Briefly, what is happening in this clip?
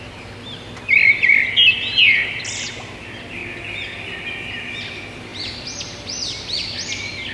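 Small birds chirping and twittering.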